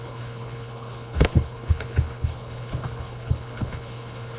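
Steady electrical hum, with a run of about ten irregular, low, thumping clicks on the laptop from about one and a half seconds in until near four seconds.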